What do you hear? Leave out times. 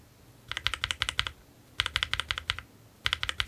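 Akko Rose Red linear mechanical key switches being typed on in a keyboard.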